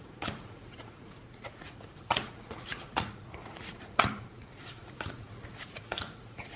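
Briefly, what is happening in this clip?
Pokémon trading cards being flipped through one at a time in the hands: a quiet, irregular run of quick papery flicks and slides.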